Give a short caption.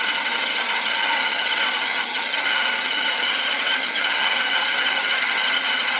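Bandsaw cutting through a thick block of wood, a steady whine with a rasping cut.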